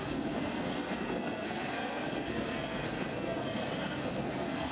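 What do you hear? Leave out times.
Double-stack intermodal train's well cars rolling past at speed: a steady, loud rumble of steel wheels on the rails, with the clatter of wheels over the track joints.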